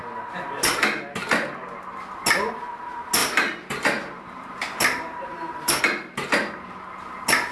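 Automatic bearing radial-clearance measuring machine cycling: its pneumatic cylinders and the parts moving through it give sharp clacks, often in pairs, about one or two a second. A faint steady high tone comes and goes underneath.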